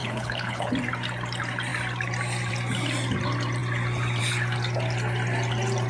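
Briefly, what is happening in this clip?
Aquarium filter running in a turtle tank: a steady low hum with water trickling and splashing.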